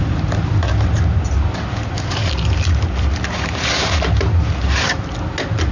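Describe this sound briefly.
Packaging being handled while a tripod is unboxed: plastic bubble wrap crinkling, tape being picked and peeled, and the cardboard box shifting and scraping, in scattered short crackles and scrapes. A steady low rumble runs underneath.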